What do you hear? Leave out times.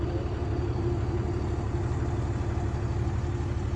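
A steady low hum.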